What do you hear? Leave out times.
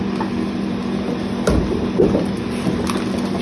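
Old English Sheepdog puppies scuffling and padding about on a quilt as they play, with scattered soft knocks and a few brief squeaks over a steady low hum.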